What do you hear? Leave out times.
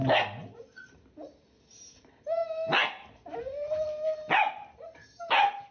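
Siberian huskies vocalising: short sharp barks and yips again and again.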